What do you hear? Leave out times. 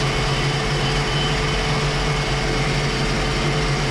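Ursus 1224 tractor's six-cylinder diesel engine running steadily at road speed, heard from inside the cab, with an even, unchanging engine note.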